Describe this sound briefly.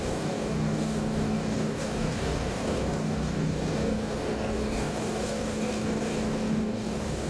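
Roller polishing machine for cutlery running steadily as forks clamped in a jig are worked against its rollers.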